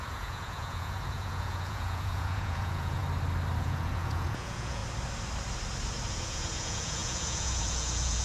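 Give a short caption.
Steady low rumble of road traffic, its pitch shifting as vehicles pass.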